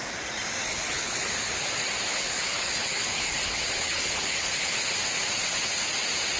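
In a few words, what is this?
outdoor ambience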